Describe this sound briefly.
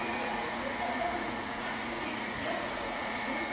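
Steady blower-like whir with a low, even hum from a Shinkansen train standing at the platform, its equipment running.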